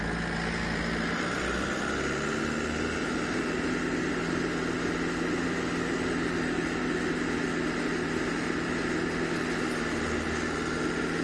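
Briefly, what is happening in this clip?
Tractor engine driving a PTO-powered Seppi tiller, its rotor spinning as it grinds rocks and stumps into the ground; a steady loud engine-and-machine drone.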